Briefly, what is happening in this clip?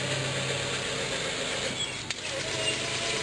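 Electric walk-behind tractor's motor and gear drive whining, its pitch wavering up and down under the load of pushing dirt, over a steady hiss, with a few sharp clicks.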